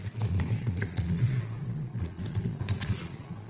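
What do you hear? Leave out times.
Typing on a computer keyboard: irregular key clicks entering an email address, over a steady low hum.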